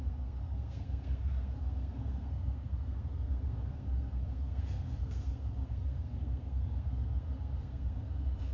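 Steady low background rumble, with a few faint soft taps about halfway through and near the end as bare hands and feet land on a floor.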